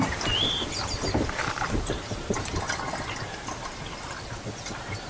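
Liquid being poured from a plastic jug into a plastic drink bottle: a faint trickle that fades toward the end, with one sharp knock about a third of half a second in.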